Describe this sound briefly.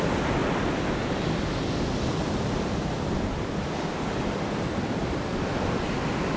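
Ocean surf breaking and washing up a sandy beach.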